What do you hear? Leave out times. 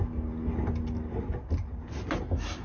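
Cast-iron bench vice being worked by hand, giving irregular metallic clicks and knocks as its handle and jaws are moved.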